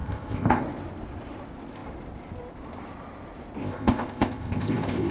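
Dunedin City Corporation electric tram no. 22 moving slowly along the track, with a sharp clank about half a second in and a run of knocks and rattles near the end.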